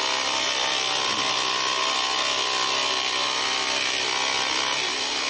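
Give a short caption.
Handheld water-saving pressure-washer gun running steadily, its small motor-driven pump humming while the fine jet hisses onto the car's paint and rear glass.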